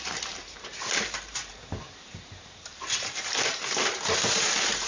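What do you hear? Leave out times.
Baking paper rustling and crinkling as it is peeled off a Swiss roll and crumpled up by hand.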